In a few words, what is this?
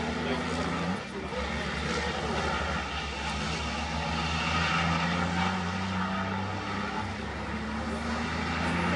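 truck engine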